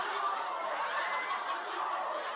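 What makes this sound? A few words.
audience laughter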